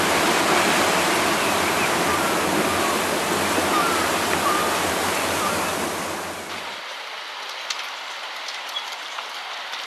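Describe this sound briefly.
Steady outdoor rush of sea surf and wind.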